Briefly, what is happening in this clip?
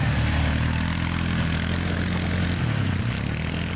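ATV engines revving through deep mud, their pitch rising and falling several times as the throttle is worked.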